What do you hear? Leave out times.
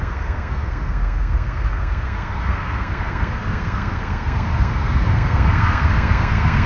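Distant road traffic heard across open water: a low rumble with tyre hiss.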